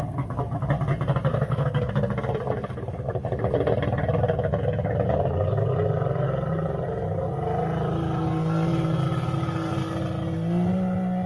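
Personal watercraft (jet ski) engine running hard as it pulls away through the water; its pitch rises near the end as it revs up.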